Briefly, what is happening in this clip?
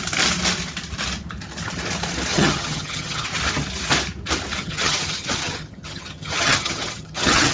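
Plastic wrapping and bagged clothes crinkling and rustling in quick, irregular bursts as garments are pulled from a shipping box and unwrapped.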